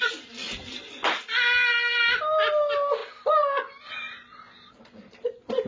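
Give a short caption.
Hearty belly laughter, mostly one woman's, in quick repeated high-pitched bursts.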